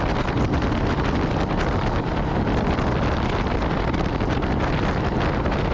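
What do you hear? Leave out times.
Wind rushing over the microphone with the steady running of a Royal Enfield Meteor 350 motorcycle's single-cylinder engine and tyre noise at a constant cruising speed.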